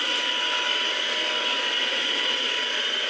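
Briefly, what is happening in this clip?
Ultenic U11 Pro cordless vacuum cleaner running steadily in automatic mode, its motor giving a steady whine over the rush of air.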